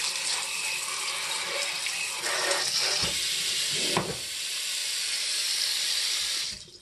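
Kitchen tap water running onto stacked dishes in a stainless steel sink, a steady splashing rush with a couple of knocks a little past two and a half and three and a half seconds in. The water shuts off suddenly about six and a half seconds in, leaving faint drips.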